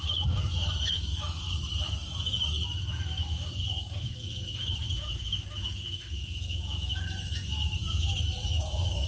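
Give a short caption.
Steady high-pitched chirring of insects in the background over a low rumble.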